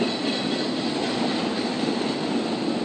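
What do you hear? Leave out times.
Freight train of autorack cars rolling steadily past, a continuous rumble of steel wheels on the rails.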